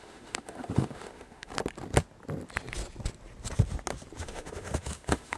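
Crinkling and rustling of a Nature Valley nut bar's plastic wrapper being handled and worked at, with irregular clicks and knocks throughout.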